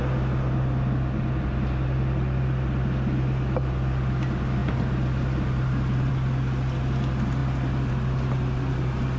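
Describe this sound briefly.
Fishing boat's engine running steadily under way, a constant low drone.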